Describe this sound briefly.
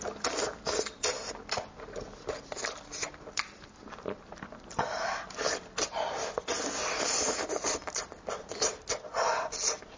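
Skin being peeled off a cooked sheep's tongue close to the microphone.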